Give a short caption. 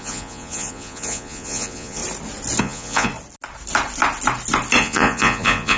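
A knife cutting through crisp, syrup-soaked kadayıf in a glass dish: runs of quick crunchy crackles as the blade goes through the baked shredded pastry, several separate cuts one after another.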